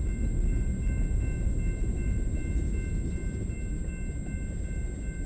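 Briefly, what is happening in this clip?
Slow-moving freight train of tank cars and covered hoppers rolling past, with a steady low rumble of steel wheels on the rails.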